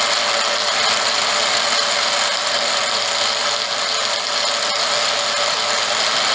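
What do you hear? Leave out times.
Horizontal milling machine running steadily, its arbor-mounted cutter milling a keyway in a shaft.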